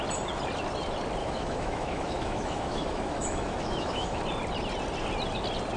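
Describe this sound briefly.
Steady wind and road noise on a camera moving along a road.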